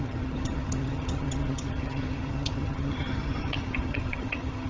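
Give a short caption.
Computer mouse clicking irregularly as a 3D model is rotated, zoomed and given supports in slicer software.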